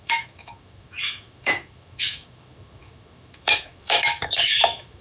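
A metal spoon clinking against glass and scraping thick pistachio cream from a glass bowl into a cut-glass jar. Single sharp clinks come a second or more apart, then several in quick succession near the end.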